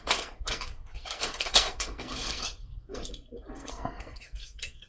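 Small hobby pieces handled on a workbench: a quick run of light clicks, taps and rustles, loudest about two seconds in and thinning out near the end.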